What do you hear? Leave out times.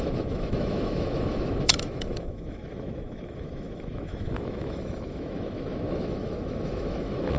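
Wind rushing over a helmet-mounted camera's microphone and downhill mountain-bike tyres running over a fast dirt and gravel track, the noise swelling and easing with speed.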